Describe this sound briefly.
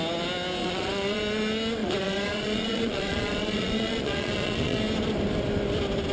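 125cc two-stroke shifter kart engine at racing speed, heard from on board. Its pitch climbs and falls through the corners, with sudden steps as it changes gear.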